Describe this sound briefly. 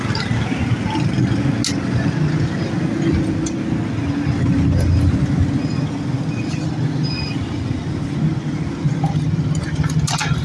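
Steady low rumble of road traffic, with a few sharp clicks and taps.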